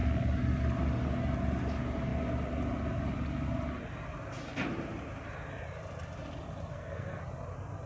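Hawker Fury II's Bristol Centaurus 18-cylinder sleeve-valve radial engine at takeoff power during the takeoff roll, a low pulsing drone. It drops suddenly to a much quieter, more distant hum about halfway through, and a short sharp sound comes just before four and a half seconds in.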